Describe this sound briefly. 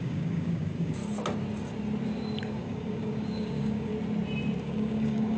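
Steady low hum.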